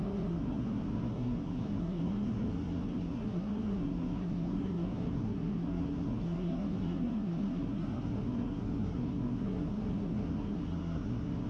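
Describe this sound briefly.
Cessna 150's four-cylinder Continental O-200 engine and propeller droning steadily, heard inside the cabin in flight.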